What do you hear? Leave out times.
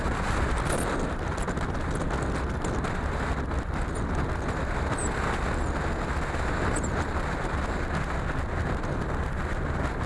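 A car driving at a steady speed: a continuous rumble of engine and road noise that holds even throughout.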